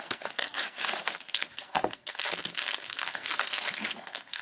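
Silver foil inner bag of a Pop Mart blind box crinkling and crackling as it is handled and opened, with a short pause about two seconds in.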